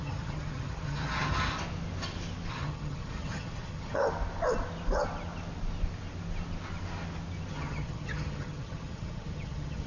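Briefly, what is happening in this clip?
A dog barking in short clusters of two or three barks, several times over, with long pauses between them, over a steady high-pitched drone.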